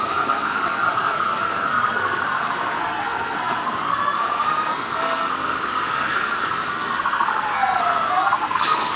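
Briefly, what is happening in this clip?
Several emergency-vehicle sirens wailing at once, their rising and falling pitches overlapping, with a faster warbling siren tone among them.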